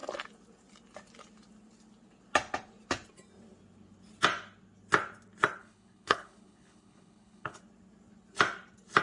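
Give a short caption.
Kitchen knife slicing garlic cloves on a wooden cutting board.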